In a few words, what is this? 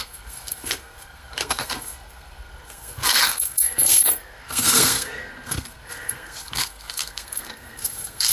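necklace chain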